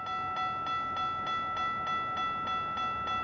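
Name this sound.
crossing bell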